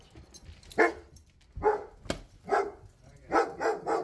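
German Shepherd-type dog barking, a run of about six short, loud barks starting about half a second in.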